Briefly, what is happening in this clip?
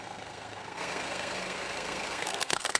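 A car engine idling while a tyre rolls slowly over plastic toys and crushes them.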